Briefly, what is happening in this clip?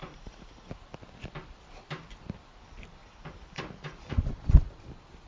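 Scattered metallic clicks and knocks as a motorcycle rear shock absorber is compressed by hand and worked onto its mounting stud on the frame.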